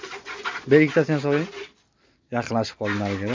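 Hand-milking a cow: milk squirting in quick rhythmic streams into a bucket. A voice rises over it about half a second in and again near the end, with a brief break to silence just after halfway.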